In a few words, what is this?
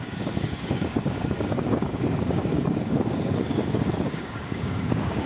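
motorcycle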